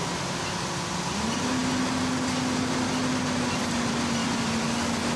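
Caterpillar mini excavator's diesel engine running, its pitch stepping up about a second in and then holding steady while the boom and bucket work.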